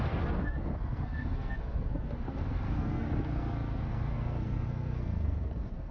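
Bajaj Pulsar NS160's single-cylinder engine running steadily on the move, under heavy wind rush on the microphone.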